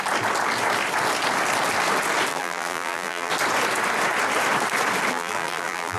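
A large seated audience applauding steadily; the clapping fades near the end.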